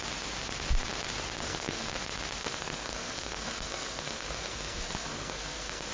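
Steady hiss with scattered clicks and pops, the loudest about a second in and another just before two seconds: the empty soundtrack of a silent film transfer, with no recorded sound.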